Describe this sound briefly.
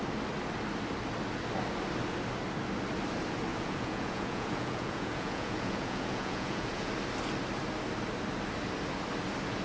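Steady rushing noise on the deck of a moving ship: wind across the microphone mixed with water rushing past the hull, over a faint steady low hum.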